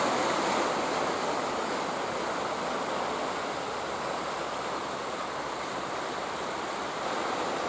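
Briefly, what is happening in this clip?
Ocean surf.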